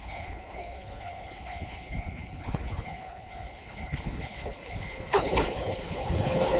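Kintetsu limited-express electric train approaching and growing louder, with its wheels clattering over the rails from about four and a half seconds in and a low steady tone joining near the end.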